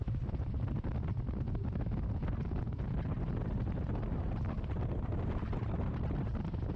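Steady wind buffeting the microphone of a bass boat running across a lake, with the outboard motor's low drone beneath it.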